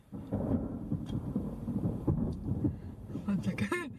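Thunder rolling as a long low rumble that builds about half a second in and lasts about three seconds, heard from inside a car.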